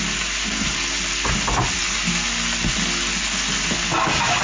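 Chopped carrot, celery and onion sizzling in hot rendered lamb fat in a stainless steel frying pan, with a few light knocks as the last pieces are scraped in from a bowl. Near the end the sizzle grows louder as the pan is moved to toss the vegetables.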